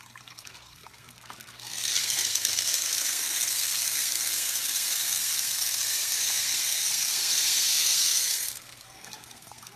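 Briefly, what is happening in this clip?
Expanded clay pebbles being poured into a water-filled aquaponics grow bed, heard from underwater.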